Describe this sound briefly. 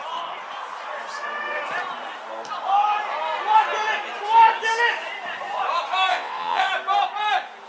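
Footballers shouting and calling to each other across the pitch during live play, with now and then a sharp knock of the ball being kicked.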